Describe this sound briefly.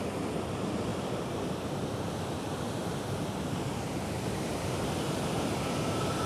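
Waterfall.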